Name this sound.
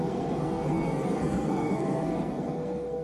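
engine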